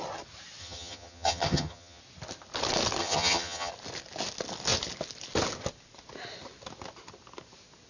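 Plastic shrink wrap on a sealed trading-card hobby box being slit with a knife and peeled off, in short bursts of tearing and crinkling plastic.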